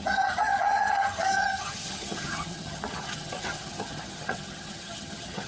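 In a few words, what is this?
frying pan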